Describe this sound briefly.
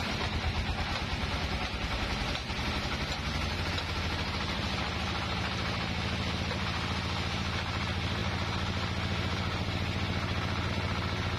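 Band sawmill machinery running: a steady motor drone with hiss.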